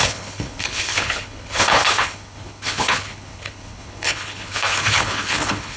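Pages of a small paper booklet being leafed through by hand: a series of short, faint paper rustles and flicks, the longest about one and a half seconds in.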